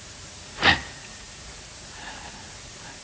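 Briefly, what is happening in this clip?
A kung fu performer breathing hard and exhaling forcefully with a voiced huff as he works through Hung-style hand techniques.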